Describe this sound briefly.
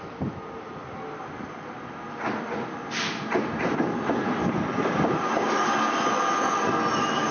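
NJ Transit ALP-46A electric locomotive and multilevel coaches rolling into the station at close range, slowing to stop.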